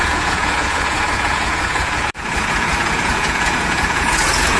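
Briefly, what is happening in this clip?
Diesel engines of a JCB 3DX backhoe loader and an Eicher tractor running.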